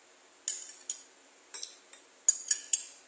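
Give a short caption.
Metal spoon clinking against a ceramic bowl while scooping jelly cubes in milk: sharp, short clinks in irregular clusters of two or three, about a dozen in all.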